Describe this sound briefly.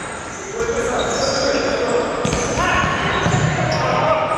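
Indoor futsal game: the ball being kicked and bouncing, players' shoes squeaking on the court floor, and players shouting, all echoing in a large sports hall.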